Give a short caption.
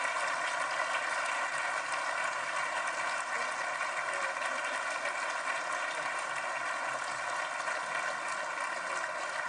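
A large audience applauding steadily: a dense, even patter of many hands clapping at once.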